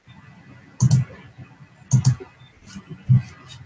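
Light clicking at a computer: a pair of clicks about a second in, another pair about two seconds in, then a few single clicks near the end.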